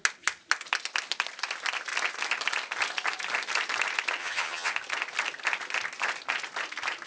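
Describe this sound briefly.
Audience applauding.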